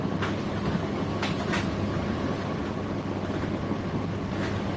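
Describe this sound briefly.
Indesit IDC8T3 condenser tumble dryer running mid-cycle: a steady hum of the motor and fan with the drum turning, and scattered light clicks through it.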